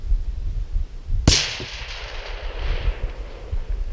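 A single shot from a suppressed AR-15 SPR in .223 with a SilencerCo Omega suppressor, about one and a half seconds in, sharp and followed by an echo that fades over about two seconds.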